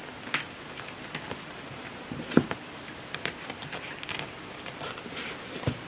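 Maine Coon kittens scrambling about in a cardboard box: light pattering and scratching of paws with scattered taps, and a few dull thumps, the loudest about two and a half seconds in.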